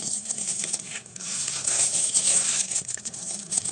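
Crinkling and rustling of silver foil-lined paper plates being handled while a spoon serves curry onto them, with scattered light clicks.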